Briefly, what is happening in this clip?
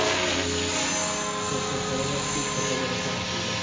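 Radio-controlled model helicopter flying manoeuvres: the rotor blades chop loudly in surges while a thin high whine runs steadily, and the pitch rises and falls as the helicopter swoops about.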